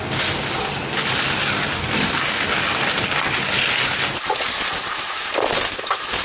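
Aluminium foil crinkling and crackling as it is pressed and crimped by hand over the rims of small ceramic bowls, with a few sharp clicks near the end.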